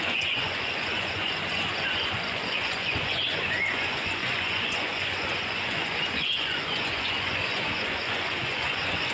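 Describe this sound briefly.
Outdoor ambience of insects and birds: a steady high-pitched insect buzz with many short bird chirps scattered through it.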